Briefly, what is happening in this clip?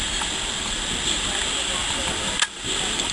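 Steam locomotive approaching slowly along the station platform, a steady low rumble.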